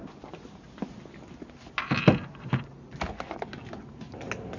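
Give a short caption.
Desk being cleaned by hand: a cloth rustling and crinkling as it is unfolded and wiped over surfaces, with small knocks and clicks of things being handled.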